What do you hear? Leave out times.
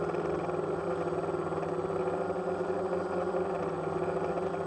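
DJI Phantom quadcopter's motors and propellers whirring steadily close to the microphone.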